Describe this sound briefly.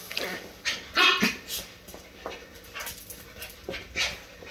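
Shetland sheepdog puppy playing.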